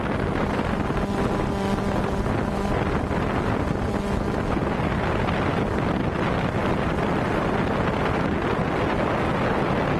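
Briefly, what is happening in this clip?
DJI Phantom 2 quadcopter's motors and propellers heard from its onboard camera: a steady buzzing hum with overtones over a rushing wind noise.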